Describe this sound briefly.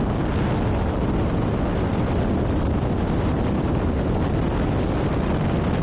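Helicopter in flight heard from on board: a loud, steady rush of rotor and engine noise with wind on the microphone.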